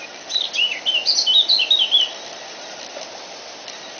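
A small songbird singing one short phrase of quick, high, rising-and-falling notes that lasts about two seconds, over a faint steady outdoor background hiss.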